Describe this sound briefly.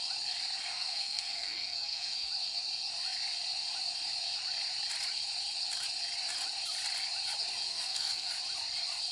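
Night chorus of insects and frogs: a steady high-pitched insect trill over a pulsing frog chorus.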